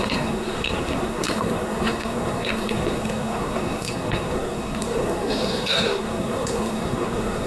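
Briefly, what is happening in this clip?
Close-up eating sounds: a person chewing and biting pan-fried basa fish fillet, with metal cutlery clicking and scraping on a ceramic plate. The clicks are scattered.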